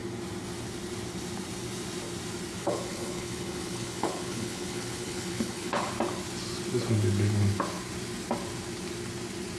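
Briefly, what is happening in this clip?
Pancakes sizzling in a skillet on a gas stove, a steady frying hiss under a low hum, with about seven sharp taps of a utensil against the pan.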